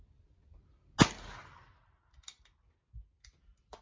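A single gunshot from a Marble Game Getter combination gun about a second in, a sharp crack with a short echo trailing off. Several much fainter sharp cracks follow near the end.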